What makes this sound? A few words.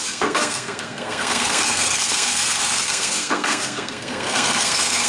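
fence machine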